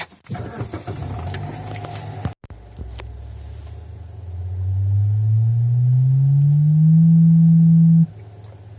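The stock 6.5-inch Bose subwoofer of a 2011 Mazda 3 plays a sine sweep inside the car's cabin: a low tone rises steadily in pitch and grows much louder, then cuts off suddenly about a second before the end. Rustling and knocks come before the sweep starts.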